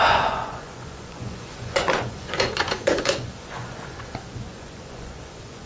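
A short rustle, then several sharp plastic clicks and clacks in quick succession as markers are taken out of and put back into a case of school supplies.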